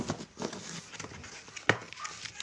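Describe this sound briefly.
Black PVC electrical tape being pulled off its roll and handled close to the microphone: a run of irregular short crackling rips and squeaks.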